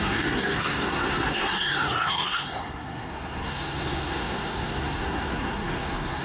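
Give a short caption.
GWR Class 150 diesel multiple unit drawing to a stand with squealing, clicking brakes.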